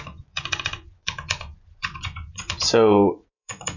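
Typing on a computer keyboard in quick bursts of keystrokes, with a brief vocal sound falling in pitch about three seconds in, louder than the typing.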